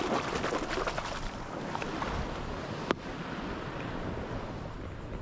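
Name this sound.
surf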